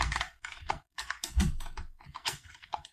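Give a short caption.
Rapid typing on a computer keyboard.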